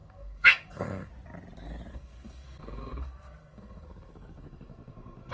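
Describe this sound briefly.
A cat growling low and steadily, broken by three short, sharp, loud cries.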